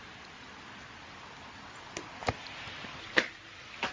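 Steady outdoor hiss with a few sharp clicks and knocks in the second half, the two loudest about a second apart.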